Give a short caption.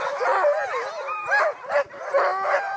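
A pack of sled dogs barking and yelping all at once, many voices overlapping into a constant din.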